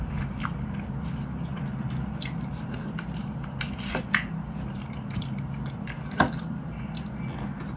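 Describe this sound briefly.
A person eating with a plastic spoon and fork: chewing, with the utensils clicking and scraping now and then against a plastic food container.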